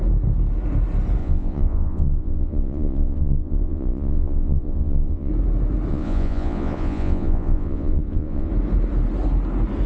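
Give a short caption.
Wind buffeting the microphone of a handlebar camera on a moving bicycle, over the steady rumble of a knobby mountain-bike tyre rolling on asphalt.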